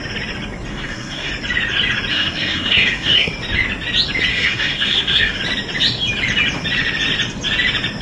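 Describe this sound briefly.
Bulbuls chirping and calling almost without pause in quick short notes.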